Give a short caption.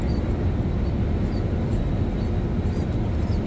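Steady engine and road noise heard from inside a moving vehicle's cab at highway speed, a constant low drone.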